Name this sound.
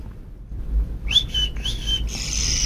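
budgie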